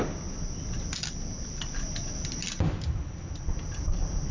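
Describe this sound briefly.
Fireworks shells bursting.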